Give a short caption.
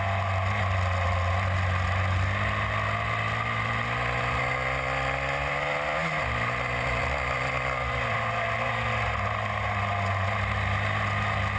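Snowmobile engine running hard on a trail, its pitch rising and falling several times as the throttle opens and eases, over a steady rushing noise.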